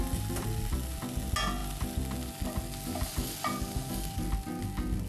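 Metal tongs scraping seared oyster mushroom pieces out of a hot cast iron skillet and into a glass bowl of barbecue sauce, with the pan sizzling and two sharp clinks, about one and a half and three and a half seconds in.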